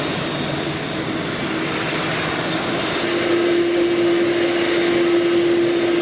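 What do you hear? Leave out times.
Jet engines of an Airbus A330-300 (General Electric CF6-80E1 turbofans) running at taxi power as the airliner taxis by.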